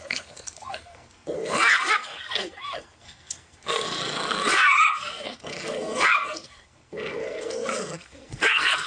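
Chihuahua–miniature pinscher mix dog growling and snarling in repeated loud bouts a second or so long, with barks mixed in, while chewing peanuts: guarding its food.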